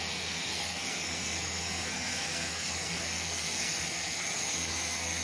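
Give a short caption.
Embraer A-29 Super Tucano turboprop engines running as the aircraft taxi nearby: a steady low propeller hum over a constant high turbine hiss. The hum swells and eases a few times.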